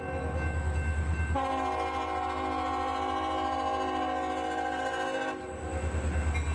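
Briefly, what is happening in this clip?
Diesel locomotive's multi-chime air horn sounding for a grade crossing: a long blast, a short one.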